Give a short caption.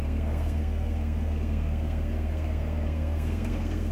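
Doosan DX55 mini excavator's diesel engine running steadily under working load while the bucket digs a trench, heard from the operator's cab, with a few short sharp knocks scattered through it.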